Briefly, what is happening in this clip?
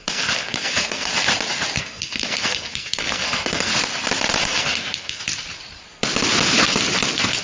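Fireworks display.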